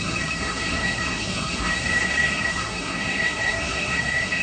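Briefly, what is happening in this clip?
Steady whine of a jet airliner's turbine running at the stand: several high, level tones over a low rumble.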